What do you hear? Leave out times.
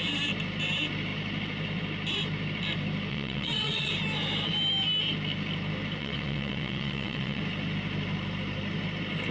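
JCB 3DX backhoe loader's diesel engine running steadily under load while the backhoe arm digs.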